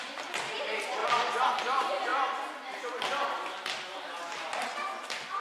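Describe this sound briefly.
A volleyball being struck and bouncing off the gym floor, with many sharp smacks at irregular intervals, over the overlapping, unworded chatter and calls of the players.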